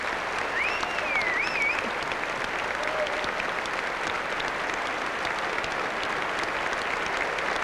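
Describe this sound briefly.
Large concert-hall audience applauding.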